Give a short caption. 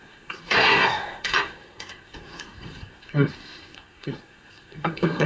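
A man's low pained groans and sharp breaths as a superhot HP22B pepper burns his mouth.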